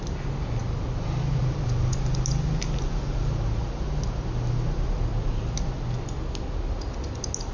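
Hair-cutting scissors snipping through a section of wet hair in scattered light clicks, a few at a time, over a steady low hum.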